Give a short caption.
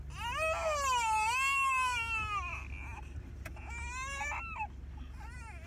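Infant crying in high-pitched wails.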